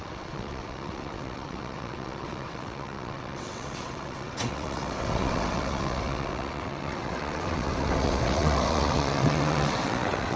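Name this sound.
fire engine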